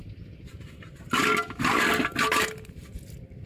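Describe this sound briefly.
Water and apple snails tipped out of an aluminium basin onto the ground, making a sloshing, splashing rush with shells clattering against the metal and each other.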